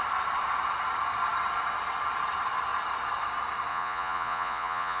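HO-scale model coal hopper cars rolling past on the track: a steady whirring clatter of small metal wheels on rail.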